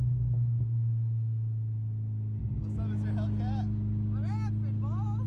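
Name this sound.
car engine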